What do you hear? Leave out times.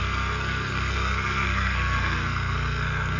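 ATV engine running as the quad is ridden through shallow water and mud, its pitch shifting with the throttle.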